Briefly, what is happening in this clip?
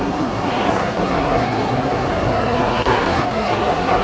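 Steady road and engine noise inside a moving car's cabin.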